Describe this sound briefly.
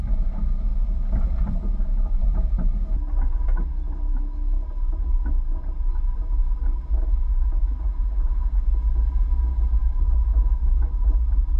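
A Jeep running steadily at low speed over a dirt off-road course, its engine under a heavy, constant deep rumble.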